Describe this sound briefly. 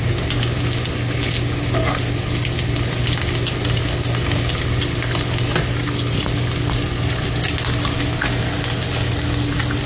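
Strips of smoked bacon, fried crisp, sizzling in a nonstick frying pan: a steady hiss of frying fat with frequent sharp pops and crackles.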